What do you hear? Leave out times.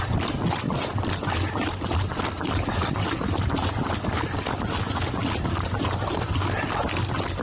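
Pack burros' hooves clopping on asphalt as they walk, a dense run of clicks that keeps on steadily.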